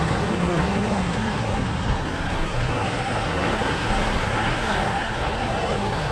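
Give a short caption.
Range Rover L322's V8 engine running under load as the SUV crawls over a rocky dirt trail, its note rising and falling with the throttle.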